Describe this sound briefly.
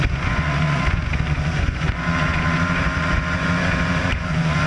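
Mercury 225 Sport XS outboard, a V6 two-stroke, running at speed with a steady, unchanging pitch, over the rush of water and spray along the hull.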